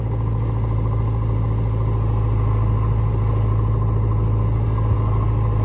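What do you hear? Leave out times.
Diesel engines of a JCB 3DX backhoe loader and a tractor running: a steady low hum.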